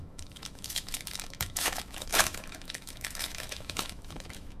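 Wrapper of a baseball card pack crinkling and tearing as it is opened by hand, a rapid run of crackles that is loudest about two seconds in.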